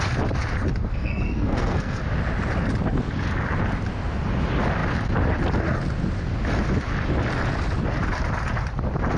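Wind buffeting the microphone during a fast downhill mountain-bike run, a continuous loud rush with constant rattling and knocks from the bike over rough ground.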